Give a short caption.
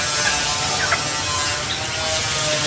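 Muscovy ducks and ducklings feeding on rice bran: a faint, steady buzzing chatter of bills working through the feed.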